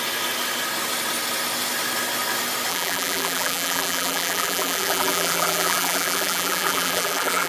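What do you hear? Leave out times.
Band saw cutting through thick solid-wood blocks.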